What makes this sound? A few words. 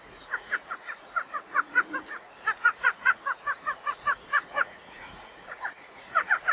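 ruffed grouse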